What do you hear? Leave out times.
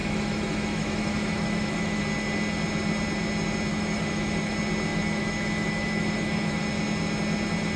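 Helicopter running steadily.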